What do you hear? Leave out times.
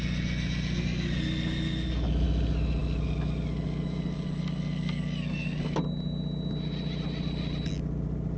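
Fishing boat's engine running with a steady low hum.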